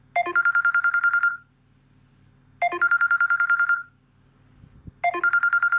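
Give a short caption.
Samsung smartphone ringing for an incoming call.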